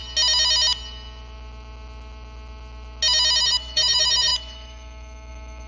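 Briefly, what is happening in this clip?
Telephone ringing in a double-ring pattern.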